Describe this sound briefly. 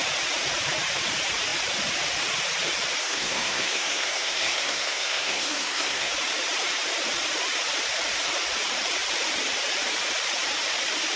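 Khlong Lan Waterfall, a falls about 100 m high, pouring steadily over rock: an even, unbroken rush of falling water, more hiss than rumble.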